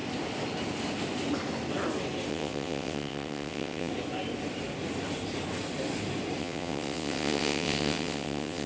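New York City N subway train running over a bridge, heard from inside the car: a loud, steady rumble of wheels on rails.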